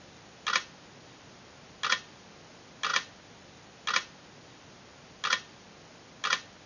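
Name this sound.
click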